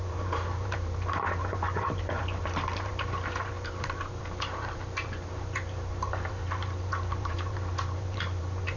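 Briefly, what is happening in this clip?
Eating sounds: disposable wooden chopsticks tapping and scraping in a plastic takeout tray, with chewing.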